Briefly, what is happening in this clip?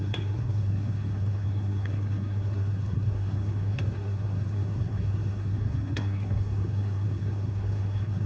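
A metal spoon clinking now and then against a clay tajine as juices are spooned over the simmering potatoes, over a steady low hum.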